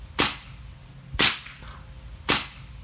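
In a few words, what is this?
air rifle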